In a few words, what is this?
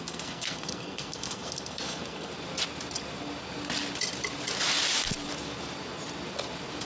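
plastic bag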